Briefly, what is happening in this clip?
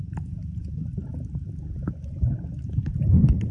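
Water churning and bubbling, heard with the microphone underwater: a low, muffled rumble with scattered clicks and bubble pops.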